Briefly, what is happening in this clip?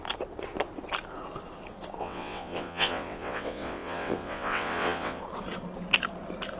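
Close-up mouth sounds of a person eating rice, curry and chicken by hand: wet chewing with many sharp lip-smacking clicks, and bites into a chicken leg.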